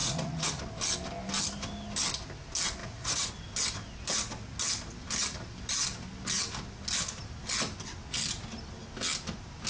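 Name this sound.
ratchet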